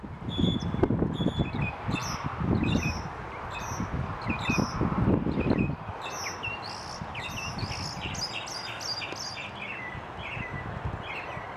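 Northern mockingbird singing: short phrases, each repeated several times in a row, with a fast run of repeated notes past the middle. Wind gusts on the microphone are loudest in the first half.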